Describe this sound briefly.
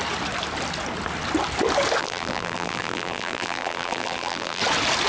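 Small sea waves lapping and washing over flat rocks and pebbles at the water's edge, with a trickling sound among the stones.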